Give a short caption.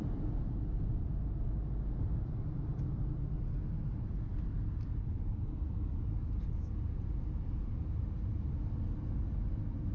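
Road and engine noise inside a Renault Captur cruising on a country road: a steady low rumble.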